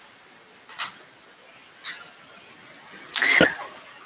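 Two faint, short computer-mouse clicks about a second apart as the slide advances, then a brief burst of handling or breath noise near the end.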